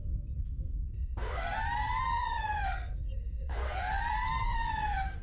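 Red-alert alarm siren sounding twice, each call rising and then falling in pitch over about a second and a half, over a steady low rumble.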